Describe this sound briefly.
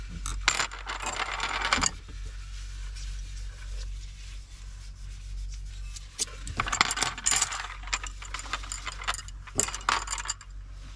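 Tableware being handled and cleared from a table: light clicks and clinks of stainless steel mugs, wooden bowls and chopsticks, with chopsticks rolling on the tabletop.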